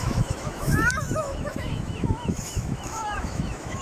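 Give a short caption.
Busy beach background: distant voices and short, high calls, over an irregular low rumble.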